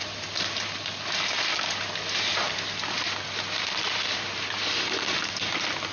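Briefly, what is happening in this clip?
Pot of water at a rolling boil on a gas burner.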